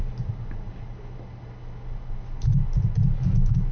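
Keystrokes on a computer keyboard: a few taps, then a quick run of typing near the end.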